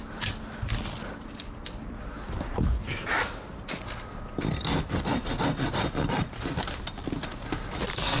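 Hand pruning saw cutting through a tree branch with quick, even strokes, about four or five a second, from about four seconds in. Before that there are a few separate knocks and cracks of wood being handled.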